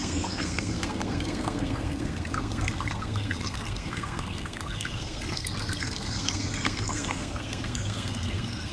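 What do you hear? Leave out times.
A small stream trickling and burbling steadily.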